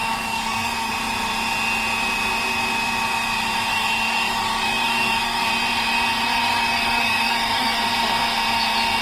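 Electric scale RC Huey UH-1 helicopter running its rotors on the ground, a steady whine that holds one pitch.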